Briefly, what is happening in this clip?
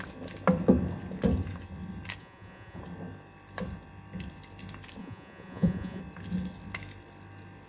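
Soup being stirred with a wooden spoon in a pot: liquid sloshing, with several sharp knocks of the spoon against the pot.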